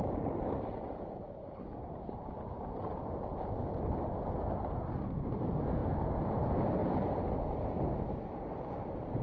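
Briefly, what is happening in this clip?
Wind rushing over an action camera's microphone and a snowboard sliding and scraping on packed snow during a downhill run. The rush swells and eases several times as the rider turns.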